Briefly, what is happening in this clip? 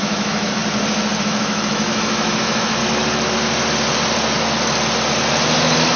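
Jeep Cherokee XJ's engine running steadily under load as the Jeep crawls up a rock ledge, slowly getting louder.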